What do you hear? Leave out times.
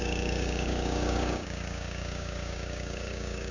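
Small petrol engine of a portable pressure washer running steadily while its jet sprays water.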